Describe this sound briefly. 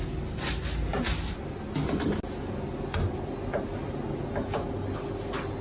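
A handful of irregular knocks and clicks.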